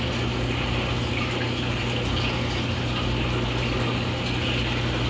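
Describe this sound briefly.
Aquarium water pump running with water splashing and trickling, over a steady hum.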